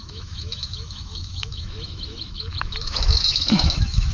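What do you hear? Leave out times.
Outdoor animal chorus.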